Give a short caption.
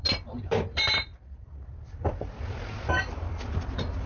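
Hammer blows on the sheet-steel sill of a stripped car body, each with a short metallic ring.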